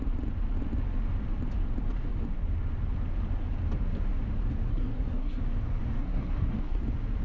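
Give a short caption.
Cabin noise of a 2003 Nissan Maxima being driven: the 3.5-litre V6 engine running under way together with a steady rumble of road noise, the engine note shifting as the throttle changes.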